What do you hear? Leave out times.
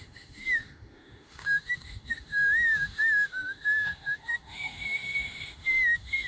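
A person whistling a tune: long held notes with slides up and down between them.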